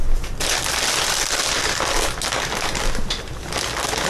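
Packing material crinkling and rustling in a cardboard box as hands rummage through it, in irregular crackly bursts starting about half a second in.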